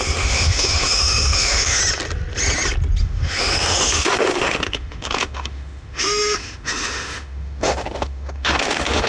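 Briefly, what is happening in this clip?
1:18-scale RC crawler's small electric motor and gearbox whining as the truck drives over icy snow.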